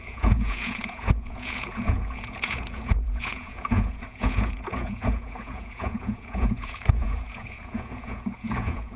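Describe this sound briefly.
Water rushing and splashing along the hull of a small sailing dinghy under way, with irregular gusts of wind buffeting the boat-mounted microphone.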